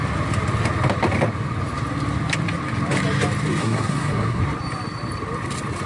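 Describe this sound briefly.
A steady low engine-like hum with a thin steady tone above it, under the clatter of a drink stall.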